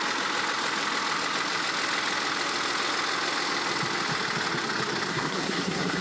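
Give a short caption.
A train of passenger coaches rolling past close by.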